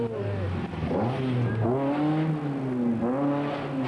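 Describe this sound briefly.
Rally car engines revving hard on a gravel stage, the pitch climbing and falling again and again as the drivers accelerate, shift and lift, with a few brief dips in the sound.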